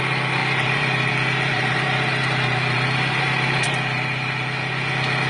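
A car engine idling with a steady low hum, and a single sharp click about three and a half seconds in.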